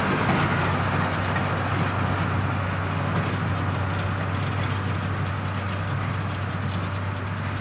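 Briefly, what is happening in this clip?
Ford 8830 tractor's six-cylinder diesel engine pulling a New Holland BB940 large square baler while it bales hay, both running steadily.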